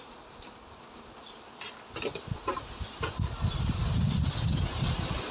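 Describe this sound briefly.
Honeybees buzzing around an open hive.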